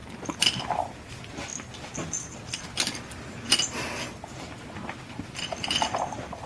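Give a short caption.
Chihuahua puppies playing among plastic toys: scattered light clicks, taps and rattles, with a couple of brief high squeaks.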